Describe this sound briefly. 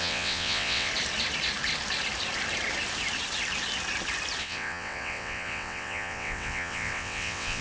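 Water trickling steadily over a small stacked-rock waterfall, with songbirds singing over it; a fast series of high repeated notes comes several times.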